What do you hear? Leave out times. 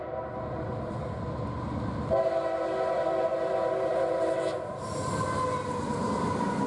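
A CSX GE diesel locomotive sounds two long horn blasts.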